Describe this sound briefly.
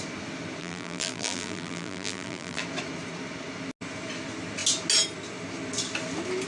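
Metal-on-metal clinks and knocks of a spatula against a wok and pans, scattered through.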